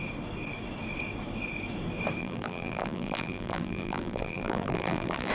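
Crickets chirping in a steady pulsing rhythm, about two chirps a second, with footsteps over them. The steps come more often and louder near the end, with a few sharper scuffs.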